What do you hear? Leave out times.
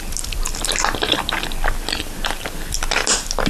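Close-miked eating: biting and chewing food, with many quick wet clicks and smacks at an uneven pace.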